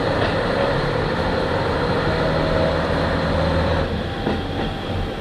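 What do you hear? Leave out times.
Running sound inside a KiHa 40 diesel railcar as it pulls into a station: steady rumble of the diesel and the wheels on the rails.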